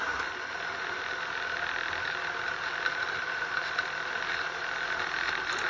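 Sport motorcycle engine running at low revs while the bike rolls slowly, easing back to a steady idle about half a second in.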